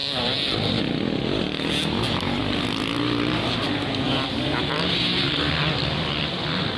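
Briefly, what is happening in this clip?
A pack of motocross dirt bikes racing, their engines blending into a dense mixed drone that slowly fades as they pull away.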